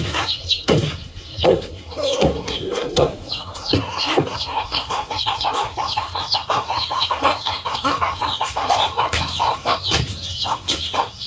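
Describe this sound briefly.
Wooden pestle repeatedly pounding a mass of steamed glutinous rice for bánh dày, giving dull thuds throughout. Chickens cluck and call alongside.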